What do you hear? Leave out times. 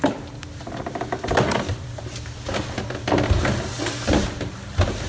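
Footsteps going down carpeted stairs.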